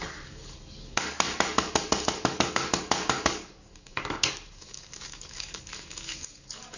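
Small sachet of ground pepper crinkling as it is handled, with a fast run of sharp crackles from about a second in to nearly four seconds, then a shorter burst and a few scattered ones.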